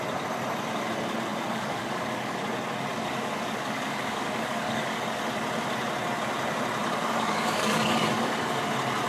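Diesel engine of a tractor-trailer running steadily as the truck crawls along, with a short, louder burst of noise about seven and a half seconds in.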